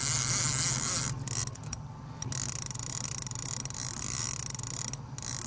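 Daiwa casting reel's drag buzzing as a hooked fish pulls line off against it, in two spells with a short pause between them.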